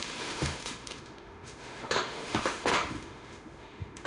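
Plastic wrapping crinkling and rustling as a bagged tripod is handled and pulled from its packaging, with a few light knocks. The loudest rustles come about two to three seconds in.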